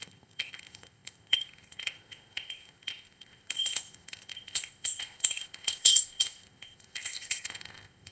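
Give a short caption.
A 13 mm ratchet socket wrench with extension clicking in short runs of rapid ticks, with small metallic clinks, as it unscrews the plastic nut that holds a brass bicycle bell to its plastic body.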